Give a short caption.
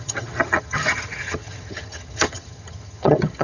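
Short knocks and clicks of a fillet knife and gloved hands on a plywood table as a salmon fillet is skinned.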